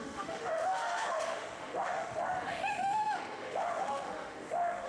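A dog barking in short barks, roughly once a second, while running an agility course, with people's voices behind.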